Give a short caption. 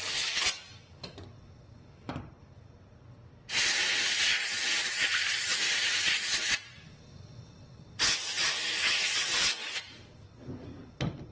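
Compressed-air blow gun hissing in three sharp-edged bursts.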